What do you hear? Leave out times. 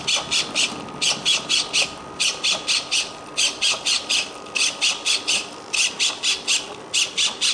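Piezo buzzer on a homemade walking insect robot chirping again and again.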